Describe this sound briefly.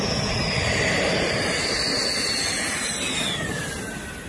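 Dassault Rafale fighter's twin turbofan engines on landing approach and touchdown: a jet whine that grows louder as the aircraft comes in.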